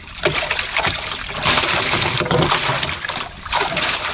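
Wooden paddle stroking through river water beside a small wooden boat, splashing and sloshing in a few noisy strokes that start about half a second in and ease off near the end.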